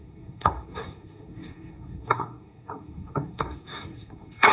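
Wooden spatula knocking and scraping in a non-stick frying pan as a lump of butter is pushed around to melt: a few light taps, then two louder scrapes about half a second apart near the end.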